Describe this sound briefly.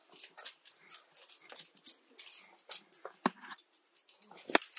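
Quick, irregular clicks, clinks and scrapes of climbing hardware and hands on rough conglomerate rock as a climber handles a quickdraw and scrambles upward.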